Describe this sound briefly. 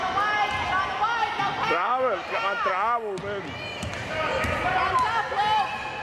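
Indoor basketball game: a ball bouncing on a hardwood court amid indistinct voices echoing in a large gym.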